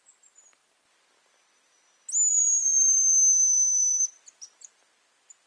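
Hazel grouse decoy whistle blown close by: one long, very high, thin note, slightly falling and lasting about two seconds, followed by a few short high chirps. A fainter high whistle trails off in falling notes at the start.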